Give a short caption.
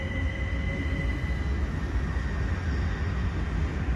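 c2c Class 357 Electrostar electric multiple unit starting away from a terminus platform.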